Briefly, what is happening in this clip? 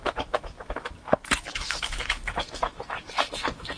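Close-miked chewing of a mouthful of pizza: a quick, irregular run of small wet mouth clicks and lip smacks.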